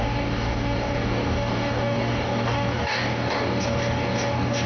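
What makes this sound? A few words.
TIG welder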